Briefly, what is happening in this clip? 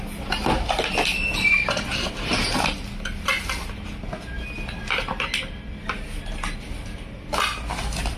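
Cardboard packaging being opened by hand: a box's inner tray slid out and its flaps folded back, with irregular rustles, scrapes, taps and the odd short squeak of card on card.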